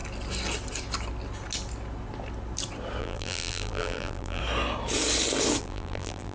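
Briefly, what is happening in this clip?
Close-miked mouth sounds of eating tteokbokki: wet chewing and biting, scattered with small clicks of chopsticks against a bowl.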